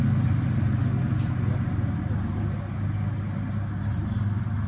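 A steady low engine-like drone runs throughout, with a short high chirp about one and a half seconds in.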